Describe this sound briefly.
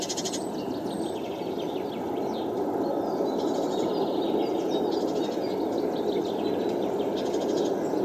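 Small songbirds calling and chirping again and again in short notes.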